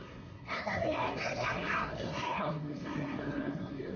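Young children's high-pitched voices, talking and exclaiming excitedly, loudest from about one to three seconds in.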